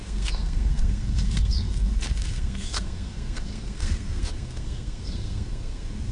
quarry, Marušići, Croatia - void voices - stony chambers of exploitation - white sand, steps
quiet ambience, very hot summer afternoon, walking over white sand